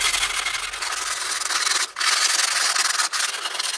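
Abrasive paper being rubbed by hand over a deer-antler knife handle: a steady, rough sanding hiss, with a couple of brief breaks between strokes.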